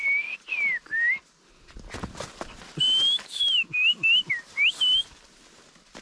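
A person whistling clear, sliding notes: a short phrase of three notes, then, after a pause of about a second and a half, a longer run of quick rising and falling notes. Footsteps and rustling underneath.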